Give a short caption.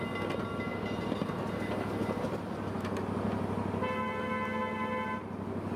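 Miniature train's horn sounding two blasts.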